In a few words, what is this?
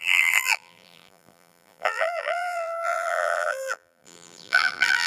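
rooster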